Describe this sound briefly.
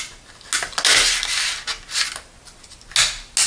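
Stiff clear plastic packaging crinkling and crackling as it is handled and pulled apart along a fresh cut.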